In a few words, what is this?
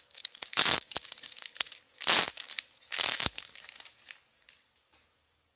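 card pack wrapper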